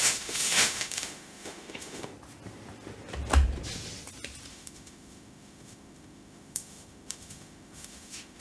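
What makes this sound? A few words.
card pack wrapper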